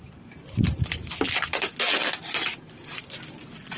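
Parts and packaging of a flat-packed rabbit cage being handled: a low thump about a second in, then a second or so of crinkling, rustling packaging.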